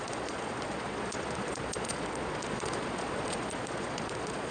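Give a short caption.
Wood campfire burning, with scattered sharp crackles and pops over a faint steady hiss.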